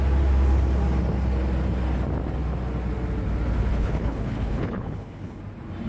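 Auto-rickshaw's small engine running with a steady low drone while riding, with wind rushing over the microphone from the open sides. The engine sound dips briefly about four and a half seconds in, then picks up again.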